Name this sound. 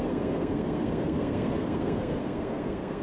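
ocean surf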